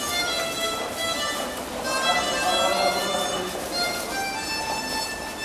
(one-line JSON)
{"title": "Levent metro station, a week of transit, monday morning - Levent metro station, a week of transit, tuesday morning", "date": "2010-09-28 09:40:00", "description": "The ephemeral is even less lasting in the city. But it shows up more often.", "latitude": "41.08", "longitude": "29.01", "altitude": "143", "timezone": "Europe/Berlin"}